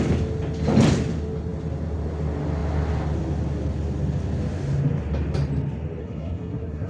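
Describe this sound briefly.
Cabin noise of a moving MAZ-105 articulated city bus: engine hum with tyre and body noise.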